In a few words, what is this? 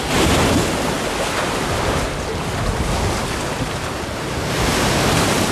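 ocean waves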